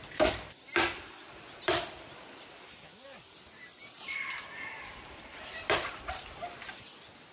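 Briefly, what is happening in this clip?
Machete chopping bamboo.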